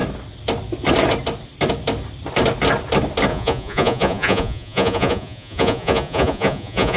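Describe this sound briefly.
Hand tools working on a semi truck's cab suspension hardware.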